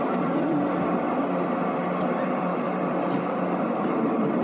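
A steady low machine hum under constant background noise, with no distinct strokes or events.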